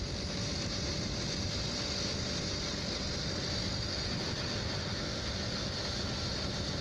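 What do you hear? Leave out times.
Steady rush of wind and road noise from a motorcycle being ridden along a road, with its engine running underneath.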